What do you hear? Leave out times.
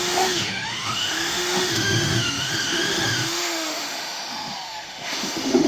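Corded electric drill boring a hole through a wooden pole.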